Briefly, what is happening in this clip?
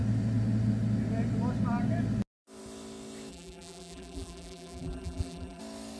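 Diesel engine of a Cat mini excavator running steadily and loud while the machine lifts a steel frame.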